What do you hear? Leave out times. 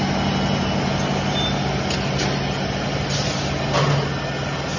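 PVC pipe extrusion machinery running with a steady low hum.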